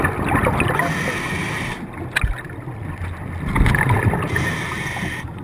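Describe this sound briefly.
Scuba diver breathing through a regulator underwater.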